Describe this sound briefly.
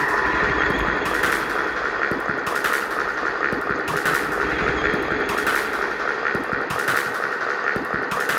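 Mountain bike rolling over a rough gravel forest track, heard from a bike-mounted camera: a steady dense rattle and crunch of tyres and mount over the loose surface.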